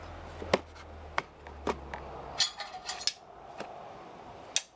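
Scattered sharp clicks and knocks with a brief scraping rustle in the middle, as the exhaust valve servo cable and its end fittings are pulled out through the underside of a motorcycle, tapping against the frame and plastics.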